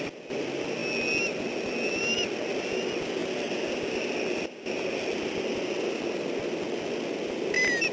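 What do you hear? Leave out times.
Bald eagle pair calling.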